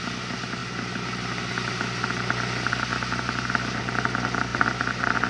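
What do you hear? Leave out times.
Sailing catamaran's engine running steadily with a low hum, over the rush of water and wind.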